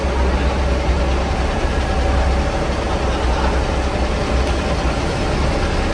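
Diesel engine of a coach bus running low and steady as the bus creeps past close by, with other buses idling around it. A short hiss near the end.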